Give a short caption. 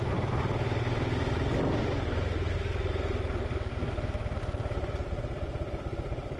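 Suzuki Gixxer's single-cylinder engine through its stock exhaust, running at low road speed. Its note rises and falls gently with small throttle changes.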